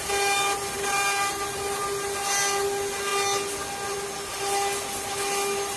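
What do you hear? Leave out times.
Eight-spindle CNC wood carving router running, its spindles cutting relief patterns into wooden panels: a steady high whine with overtones above it, and a rasping cutting noise that swells and fades over and over.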